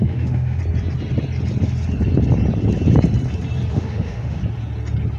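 Steady low rumble of motor traffic, with small irregular splashes and dabbling from mallard hens feeding at the surface; the loudest of these comes a little past the middle.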